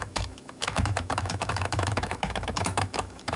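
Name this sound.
computer keyboard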